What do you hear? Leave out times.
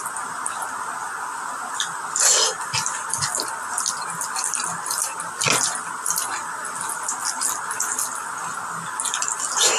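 Close-up eating sounds of a person eating rice and stewed meat by hand: wet, scattered mouth smacks and clicks of chewing, and fingers squishing through sauced rice, over a steady background hiss.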